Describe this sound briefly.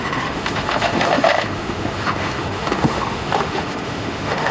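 Shiba Inu dogs eating dry kibble topped with raw horse meat from their bowls: irregular crunching and chewing, with small clicks of kibble against the bowl.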